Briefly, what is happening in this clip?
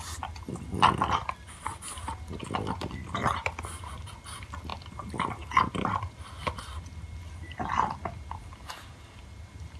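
French Bulldog puppy gnawing and chewing a pig trotter, with irregular crunching bites, some much louder than others.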